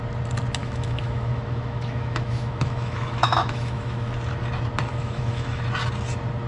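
Saba banana chunks scraped from a bowl into a pot of coconut milk, then a metal spoon stirring and scraping against the stainless steel pot with scattered clicks and one louder ringing clink near the middle, over a steady low hum.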